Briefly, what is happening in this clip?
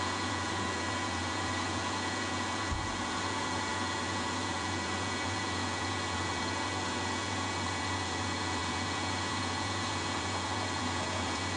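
CNC lathe running with a steady hum.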